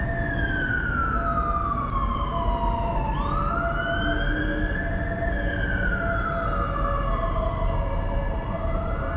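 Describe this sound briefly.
An emergency vehicle's siren wailing.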